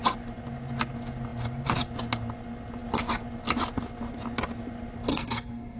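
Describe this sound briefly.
Kitchen knife chopping peeled raw potatoes on a wooden cutting board: sharp knocks of the blade striking the board, in quick irregular runs with short pauses. A faint steady hum runs underneath.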